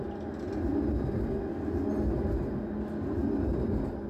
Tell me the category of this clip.
Sound effects > Vehicles